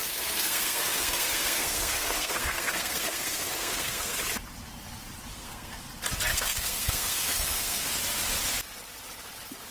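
Boiled goat trotters and their stock pouring from a pot into a hot kadai of fried masala: gushing liquid with a loud hiss. The hiss drops away about 4.2 s in, comes back about 6.2 s in, and falls lower near the end.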